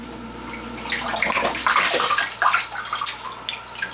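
Hands scooping water from a plastic tub and splashing it onto a face: irregular splashes start about a second in and tail off into drips near the end.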